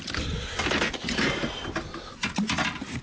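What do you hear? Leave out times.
Irregular knocks, bumps and rustles of a large mulloway being hauled aboard a small boat in a landing net, the net's metal frame knocking against the boat and gear.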